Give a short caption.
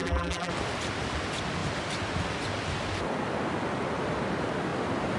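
Steady rushing of a shallow, rocky river running over stones.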